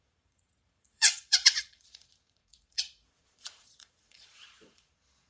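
Small plastic zip bag crinkling as it is squeezed, with wet squelching squirts as thick red and blue liquid is pushed out of its cut corner. The loudest crackles come about one to one and a half seconds in, with a few smaller ones after.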